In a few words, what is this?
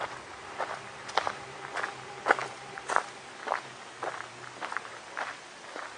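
footsteps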